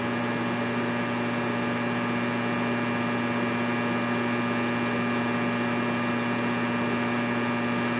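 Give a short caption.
Steady mains-frequency hum with a light hiss from an Alpha 9500 HF linear amplifier transmitting at about 1,500 watts output, its power supply under full load.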